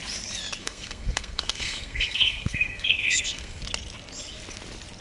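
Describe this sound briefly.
A cat crunching dry kibble close up: a run of small, sharp crackles and clicks.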